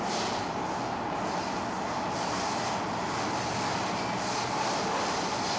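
Singapore MRT train running at speed through a tunnel, heard from inside the carriage: a loud, steady noise of wheels on rail and the running gear, with a low steady hum underneath.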